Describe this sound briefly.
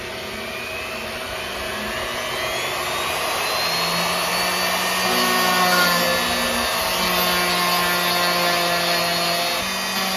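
Triton TRJ001 plunge router running on its add-on SCR speed controller and cutting into a wooden board. It is a steady motor whine whose tones shift in pitch as the bit takes load.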